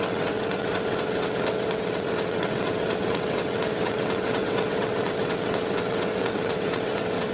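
Automated programmable pattern sewing machine running steadily, its needle stitching rapidly through thick polyester strap webbing in a clamp frame: an even machine hum under a fast, regular needle clatter.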